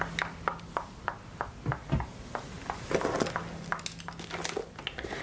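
A string of small, sharp clicks and taps close to the microphone, irregular at about two or three a second, with a brief busier patch of handling noise about halfway through.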